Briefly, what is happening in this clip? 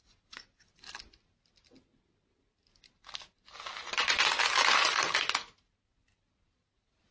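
Paper candy tubes being torn open and shaken, with small candy-coated chocolates rattling out onto a plastic tray. The sound comes in three loud bursts of dense rattling, with quieter crinkling between them.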